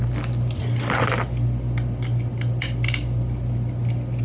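Scattered light clicks and a brief rustle about a second in, over a steady low hum.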